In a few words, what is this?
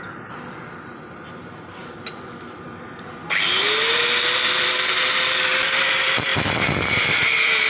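angle grinder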